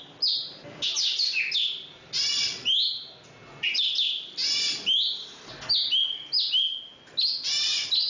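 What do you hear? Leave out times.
Golden-fronted leafbird (thanh tước) singing to call its flock.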